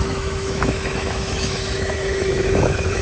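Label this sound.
RC car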